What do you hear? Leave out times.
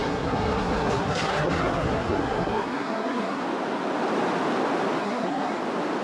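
Wind and moving water, with wind rumbling on the microphone.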